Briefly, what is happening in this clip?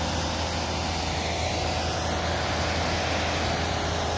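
Kranzle 1122 electric pressure washer running, its motor and pump humming steadily under the hiss of the water jet rinsing foam off a car.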